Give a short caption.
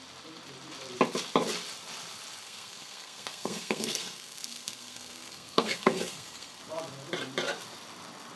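Minced meat sizzling on a large steel tantuni griddle, a steady frying hiss.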